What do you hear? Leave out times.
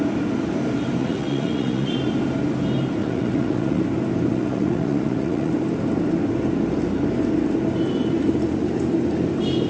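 Glass electric kettle at a full boil: a steady boiling noise. Its newly replaced automatic switch has not yet cut off.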